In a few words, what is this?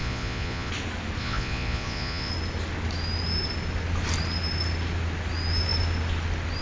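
bird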